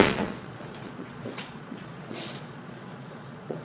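A short, loud bang right at the start, then faint squeaks and strokes of a dry-erase marker writing on a whiteboard.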